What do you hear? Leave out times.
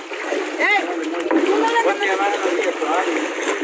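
Water splashing and sloshing around a loaded aluminium rowboat as it is pushed off with a wooden pole, with a few sharp knocks. Several voices chatter over it.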